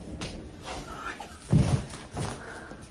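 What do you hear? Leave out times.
Heavy cardboard box holding a 7.5-foot artificial Christmas tree being pushed across a wooden floor with a low scraping rumble and a few light knocks.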